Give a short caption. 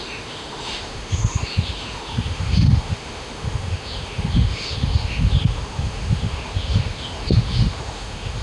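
Several small birds calling.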